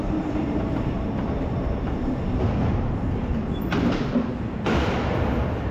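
Electric go-kart running on the track: a steady rumble with a faint motor hum, and two brief knocks about three and a half and four and a half seconds in.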